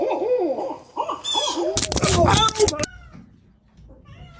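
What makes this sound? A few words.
owl, cat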